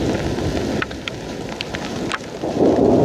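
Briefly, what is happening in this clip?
Steady rain in a thunderstorm.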